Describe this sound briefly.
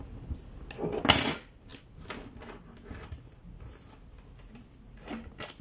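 Sheet of 80 g/m² orange printer paper rustling and crinkling as it is folded and pressed flat into an origami squash fold, with a few light clicks and taps.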